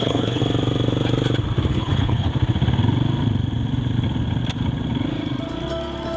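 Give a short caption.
Dirt bike engines.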